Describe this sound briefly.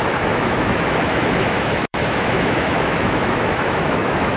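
Ocean surf washing in and ebbing back over a steady, deep brown-noise hum.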